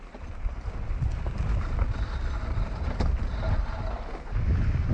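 Wind rushing over the microphone while riding a mountain bike fast down a dry dirt trail, with tyre rumble and the bike rattling and ticking over rough ground. It starts abruptly and stays loud and steady.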